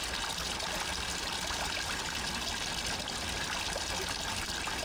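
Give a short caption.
Water pouring steadily from a pipe into a pond, a continuous trickling splash.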